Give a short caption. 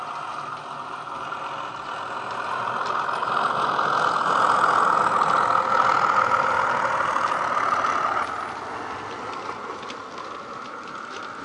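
Class 31 diesel engine sound (English Electric engine) from a LokSound DCC sound decoder, played through the small EM1 speaker inside a Hornby model locomotive hauling wagons.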